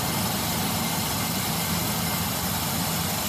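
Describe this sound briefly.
Freight train of autorack cars rolling past: a steady low rumble of wheels on rails.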